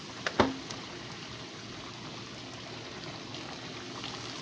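Bluegill deep-frying in a pan of hot grease: a steady sizzle and bubbling of the oil, with two sharp clicks close together about half a second in.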